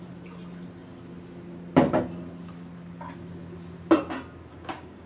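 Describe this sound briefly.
Whiskey trickling through a metal funnel into a glass hydrometer test cylinder. The pour stops with a sharp clink of the glass jar being set down on the table. Three more glass clinks follow as the funnel is lifted out and the hydrometer is lowered into the cylinder.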